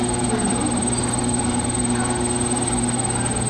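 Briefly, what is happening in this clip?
Electric potter's wheels running with a steady hum and whine, broken by three short sharp knocks.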